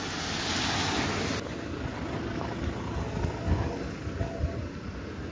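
Steady hiss of rain and of traffic on a wet road, swelling about half a second in and cutting off abruptly about a second in. After that the sound is quieter, with soft low thumps of footsteps on wet pavement.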